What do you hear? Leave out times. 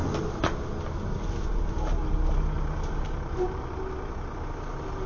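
Dennis Trident double-decker bus heard from inside its passenger deck while driving: the diesel engine and drivetrain run with a low rumble and a pitch that rises and falls as the bus pulls away and changes gear, along with interior rattles.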